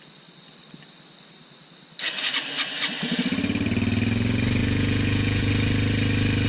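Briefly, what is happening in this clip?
Yamaha TT-R125's single-cylinder four-stroke engine being started cold after sitting two weeks.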